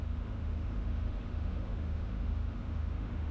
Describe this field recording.
under the east cliff ... incoming tide ... lavalier mics clipped to bag ... bird calls from ... rock pipit ... sand martin ... fulmar ... herring gull ... lesser-black backed gull ... all sorts of background noise ...